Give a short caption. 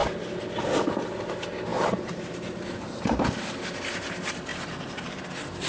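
Irregular scraping and short knocks of wet castable refractory being scooped from a bucket and tamped down into a furnace mould with a wooden stick.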